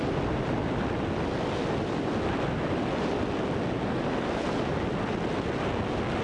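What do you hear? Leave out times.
Freefall wind rushing over the camera microphone during a tandem skydive, loud and continuous.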